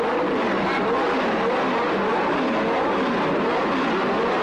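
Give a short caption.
Several 1970s Formula One engines revving on the starting grid, their throttles blipped over and over so that many pitches rise and fall at once in a dense, unbroken din.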